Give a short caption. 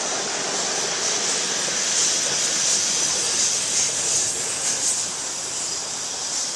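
Steam-and-diesel-hauled passenger train, an LNER A4 Pacific steam locomotive with a Class 37 diesel, running past on the main line.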